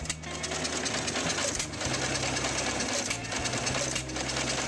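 Antique John Deere stationary engine with twin flywheels running and driving an ice cream churn: a fast, even mechanical clatter over a steady low hum.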